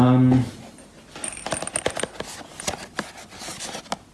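A short hummed sound from a man's voice, then light clicks and rustles as a small cardboard box holding a Japanese glass wind chime (fūrin) is picked up and handled, with a faint high tinkle of the chime inside about one and a half seconds in.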